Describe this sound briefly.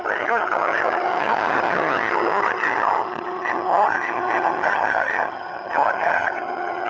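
Speech heard through shortwave radio reception, thin and degraded, with faint steady whistling tones coming and going underneath.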